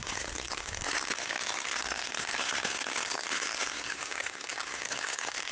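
Light rain falling on a tent, heard from inside as many small scattered drop hits.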